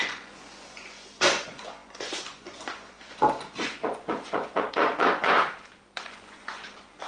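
Wooden interior door being handled, opened and closed, with a run of sharp knocks and thuds that grows louder about three and a half to five and a half seconds in. A faint steady hum runs underneath.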